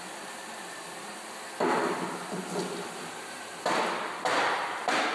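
A plastic jug being smashed on a concrete floor: five loud bangs, one about one and a half seconds in, then four more in quick succession about half a second apart, each echoing briefly.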